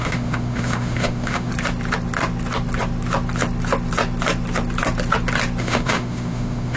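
A deck of oracle cards being shuffled by hand: an irregular run of crisp card clicks, several a second.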